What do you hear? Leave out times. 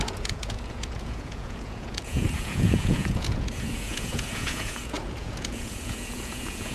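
Mountain bike ridden fast down a dirt forest singletrack: a steady rumble of tyres and wind, with frequent knocks and rattles as the bike hits bumps and roots, and stretches of freehub ticking while coasting.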